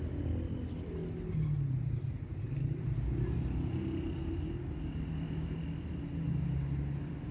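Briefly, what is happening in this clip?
Street traffic: a nearby motor vehicle's engine running.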